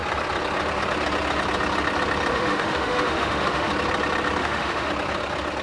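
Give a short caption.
Scania R truck's diesel engine idling steadily.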